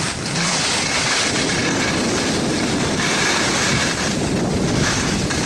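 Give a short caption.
Wind buffeting the camera's microphone as it skis downhill, mixed with the scrape of skis on packed snow.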